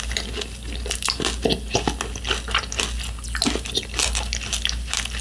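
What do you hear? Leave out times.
Close-miked crunching and chewing of a macaron coated in a hardened tanghulu sugar-syrup shell.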